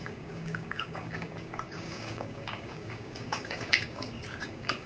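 A child chewing a fried chicken lollipop: faint, irregular mouth clicks, with a sharper click about four seconds in.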